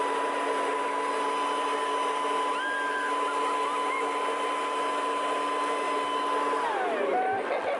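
Leaf blower running steadily with a rushing blast of air and a steady whine, blowing into a child's face; about six and a half seconds in, its pitch slides down as it winds down.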